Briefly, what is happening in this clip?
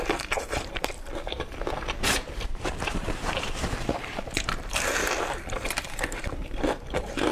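Crispy battered fried chicken being bitten and chewed close to the microphone, the fried crust crunching in a dense run of sharp crackles.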